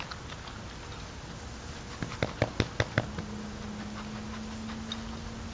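A quick run of about six sharp clicks or taps within about a second, followed by a faint steady hum.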